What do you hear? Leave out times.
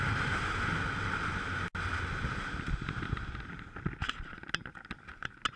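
Honda CBR929RR sport bike's inline-four engine running under wind noise on the microphone as the bike rides and slows.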